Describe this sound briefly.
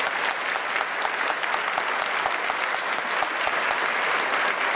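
Audience applauding right after an orchestra's final chord.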